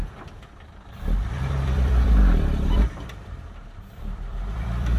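Hyundai dump truck's diesel engine revved hard in repeated surges, each rising in pitch and then dropping off sharply, as the driver tries to drive the truck out of deep mud where it is stuck.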